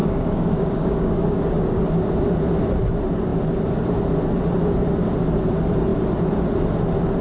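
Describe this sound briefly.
Car cruising at steady expressway speed: even road and engine noise with a constant low hum, unchanging throughout.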